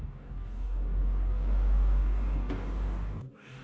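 A deep, low rumble that swells to its loudest about halfway through, fades, and cuts off shortly before the end.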